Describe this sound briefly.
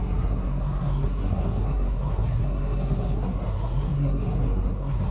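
MAZ-103 city bus diesel engine running steadily with a low hum that slowly pulses.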